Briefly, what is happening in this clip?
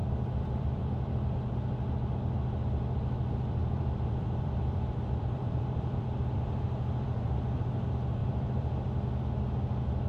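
Engine of a Mercedes-Benz Citaro C2 LE bus running at a steady, unchanging pitch, heard from inside the passenger cabin at the rear near the engine.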